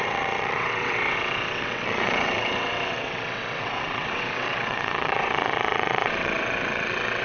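Percussion massage gun (TIMTAM Power Massager Pro) running on its second speed setting, 2000, its ball head working against the upper arm: a steady motorized buzz. The tone changes a little about two and six seconds in as the head is moved along the arm.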